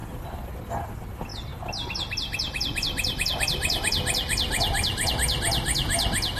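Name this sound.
bird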